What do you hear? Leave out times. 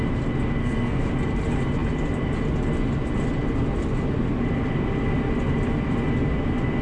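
Kenworth T800 dump truck's diesel engine running steadily under way, heard from inside the cab, with a thin steady whine over the drone.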